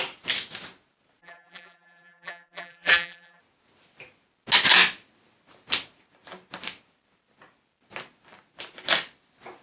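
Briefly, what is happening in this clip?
Screwdriver turning the clamp bolt of a first-generation Shimano Dura-Ace brake lever on a drop handlebar: a run of short metallic clicks and scrapes, irregularly spaced.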